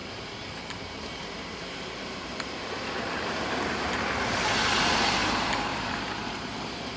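Car driving slowly over a packed-snow road: a steady engine rumble with tyre noise, swelling to its loudest about four and a half seconds in, then easing off.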